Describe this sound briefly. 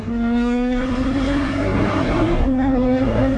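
Drift car engine revving up and down, with three loud bursts of tyre squeal as the car slides.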